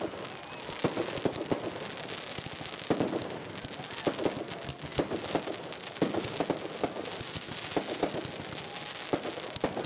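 Aerial fireworks launching and bursting, a rapid, uneven series of bangs over a dense crackling hiss.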